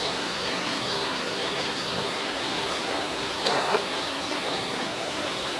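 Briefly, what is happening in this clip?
Forest ambience.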